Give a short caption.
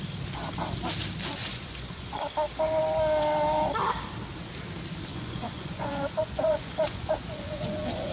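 Chickens clucking softly now and then as they forage, in a few short runs of clucks.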